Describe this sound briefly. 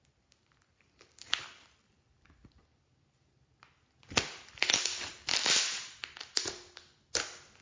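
Hands squeezing and stretching a large mass of glossy slime, giving sticky crackling and popping noises in bursts.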